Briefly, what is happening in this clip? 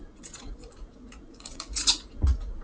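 Plastic trading card pack wrapper being torn open and crinkled in the hands, in several short rustling tears, with the cards slid out.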